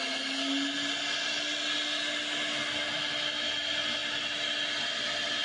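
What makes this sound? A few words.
CNC router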